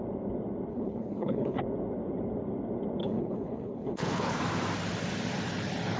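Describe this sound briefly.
Low car rumble heard inside the cabin.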